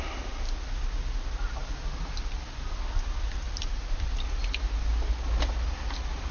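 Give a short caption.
A wooden spoon stirring goulash in a cast-iron Dutch oven.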